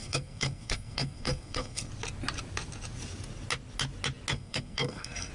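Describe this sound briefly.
A flat metal tool tapping and clinking against rock, some strikes ringing briefly. The strikes come in two quick runs of about six or seven each.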